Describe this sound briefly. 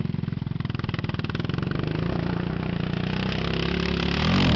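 Quad ATV engine idling with a steady pulsing beat.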